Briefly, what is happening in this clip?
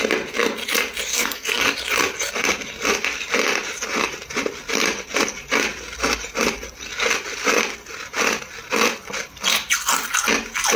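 Hard clear ice being bitten and chewed.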